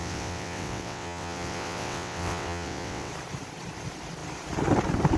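Strong wind buffeting the microphone over a rough sea, with waves and spray breaking along a bulk carrier's hull; the wind gusts hardest about four and a half seconds in.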